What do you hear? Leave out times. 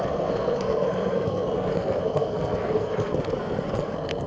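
Riding noise picked up by a bicycle-mounted camera: steady tyre rumble on pavement and wind on the microphone, with a few sharp clicks from bumps.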